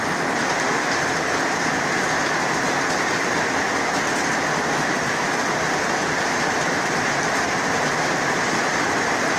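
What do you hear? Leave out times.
Heavy rain falling steadily, an even dense hiss with no let-up.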